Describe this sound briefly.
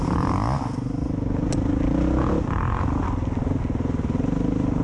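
Dirt bike engine running along a singletrack trail, its note rising and falling with the throttle.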